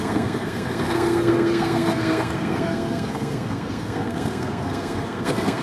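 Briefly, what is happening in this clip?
Double-bladed kayak paddle dipping and splashing in calm water beside a surfski.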